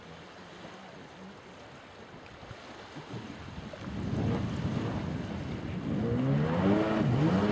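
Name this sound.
jet ski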